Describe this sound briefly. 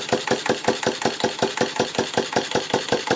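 Antique Stover/Duro AC 1/2 HP air-cooled single-cylinder engine running steadily, firing on an even, regular beat.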